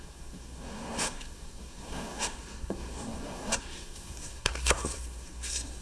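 Small metal putty knife scraping acrylic wood filler across a wooden door surface in several short strokes, roughly one a second. A sharp click a little past four and a half seconds in is the loudest sound.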